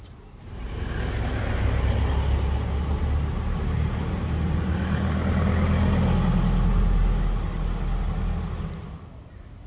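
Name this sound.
power tool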